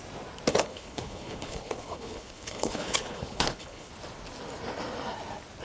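Scattered light clicks, taps and rustles of gloved hands picking up and handling a cut strip of rubber flange and the tools beside it.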